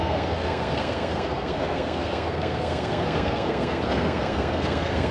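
Railway station ambience: a steady, dense wash of train and concourse noise over a constant low hum.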